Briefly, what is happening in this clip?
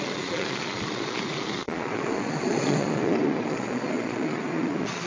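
Wind gusting over the microphone outdoors: a rumbling, rising and falling noise with a few faint knocks.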